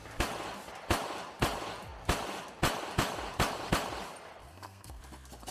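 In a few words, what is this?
pistol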